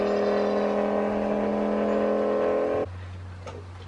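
Electric goat milker's vacuum pump running with a steady hum. About three seconds in the sound cuts off suddenly, leaving a quieter, lower hum.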